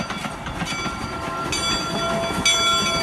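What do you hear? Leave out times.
Steam locomotive moving on the rails: a steady low rumble that builds.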